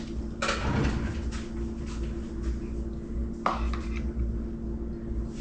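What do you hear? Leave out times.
A few brief kitchen clatters and rustles.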